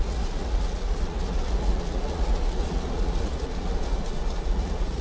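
Steady road and rain noise inside a Tesla Model Y's cabin: tyres hissing on a rain-soaked highway and rain on the car, over a strong low hum, with no engine note from the electric car.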